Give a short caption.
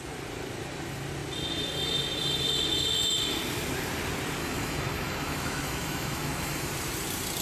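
Steady low rumble of running engines and traffic.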